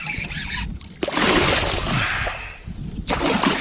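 Water splashing and sloshing as a hooked redfish thrashes at the surface beside a kayak, in two louder stretches with a short lull between.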